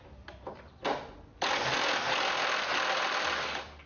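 Cordless impact driver running, giving a short trigger blip about a second in, then a steady run of about two and a half seconds that stops near the end, while a fastener is worked on the truck's radiator core support.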